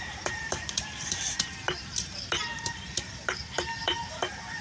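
A hand-held flat stone struck repeatedly in sharp knocks, about three a second at uneven spacing, against a long blade or stick on a rock.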